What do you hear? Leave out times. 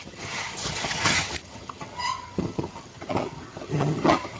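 A cloth or sponge rubbed briskly over the skin of a large squash, in runs of quick back-and-forth strokes with short pauses between them.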